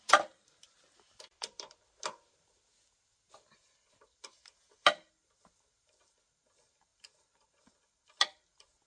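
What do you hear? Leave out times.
Irregular metal clicks and clinks of a T-bar socket wrench on the bolts of a walk-behind tractor's engine, with a few sharper knocks.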